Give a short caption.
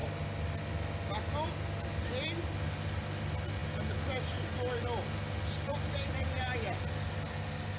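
Pressure washer's electric motor and W98 pump running steadily with the gun's trigger held, the pump working under pressure; a steady low hum.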